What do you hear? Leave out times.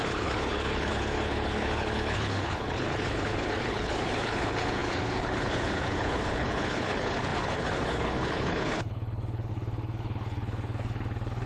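Honda ATV engine running steadily while it is ridden.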